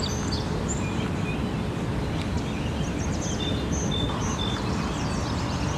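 Marsh ambience: several small songbirds chirping and whistling here and there over a steady low background hiss.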